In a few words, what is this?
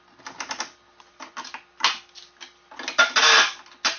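hand tools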